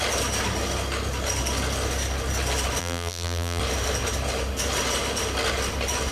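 Hand chain hoists on gantry frames being hauled to lift a heavy load: continuous rapid clicking of hoist chain and ratchet pawls over a steady low hum.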